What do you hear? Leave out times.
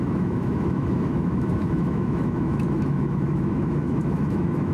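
Steady apron noise of a Boeing 787 airliner being pushed back by a towing tractor.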